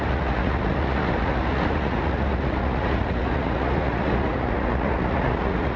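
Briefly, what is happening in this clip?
Wind rushing steadily and loudly over a camera microphone held out in the airflow of a tandem paraglider in flight.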